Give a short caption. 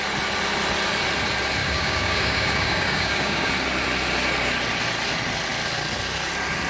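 Go-kart's Tecumseh small engine running while the kart drives along, heard close from on board, on a newly fitted replacement carburetor.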